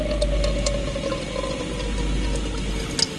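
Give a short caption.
Diesel draining from the bottom valve of a fuel filter water-separator bowl into a measuring jug, a running flow with a slowly falling tone. It is drained to check for water, and the fuel runs clean.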